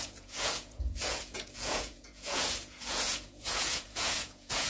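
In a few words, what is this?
broom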